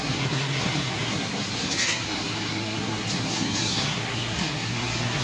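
Mercedes-Benz OC500LE city bus heard from the passenger cabin while driving: a steady low engine drone with road noise. A brief high sound comes about one and a half seconds in, and the engine note drops near the end.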